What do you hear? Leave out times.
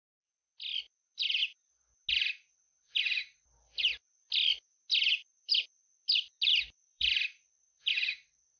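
Swallow calling.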